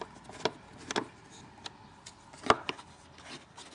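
Scattered clicks and knocks of a screwdriver working Phillips screws out of the plastic body of a ride-on toy tractor, with one louder knock about two-thirds of the way through.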